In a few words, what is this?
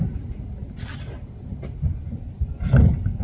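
kayak rack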